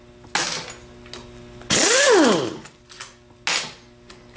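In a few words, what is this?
power driver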